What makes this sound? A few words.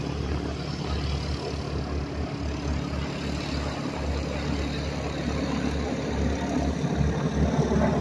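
propeller airplane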